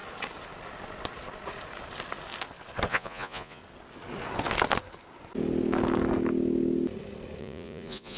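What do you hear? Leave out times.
A car tyre rolling over and crushing toys: crackling, scraping and sharp snaps.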